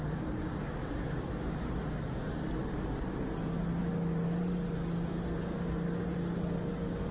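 Nissan GQ Patrol's TD42 4.2-litre straight-six diesel heard from inside the cab, driving under load up a rutted dirt track. It is a steady engine drone over tyre and body noise, growing stronger about halfway through.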